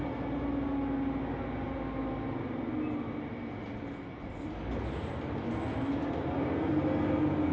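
Interior noise of a Mercedes-Benz Conecto NGT city bus under way: its rear-mounted Mercedes M 936 G turbocharged natural-gas inline-six engine and cooling fan running loudly, the engine note falling about halfway through and rising again near the end.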